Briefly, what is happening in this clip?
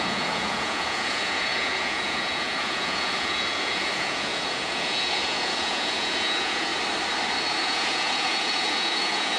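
McDonnell Douglas MD-11 trijet freighter's jet engines running steadily at taxi thrust: a continuous rushing noise with a faint high whine.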